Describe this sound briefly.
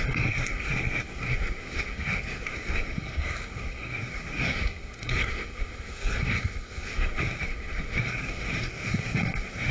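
Mountain bike ridden down a dirt trail, heard from a camera mounted on the rider or bike: repeated rattling knocks from bumps jarring the bike, over steady tyre and wind rush.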